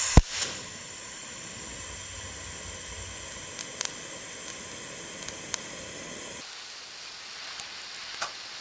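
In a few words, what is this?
TIG welder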